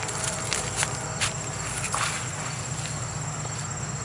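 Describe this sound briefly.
A few soft scuffs and taps from footsteps in flip-flops, spaced irregularly, over a steady low hum and a faint, steady high-pitched whine.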